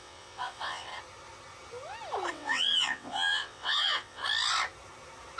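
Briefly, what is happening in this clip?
Yellow-headed Amazon parrot calling.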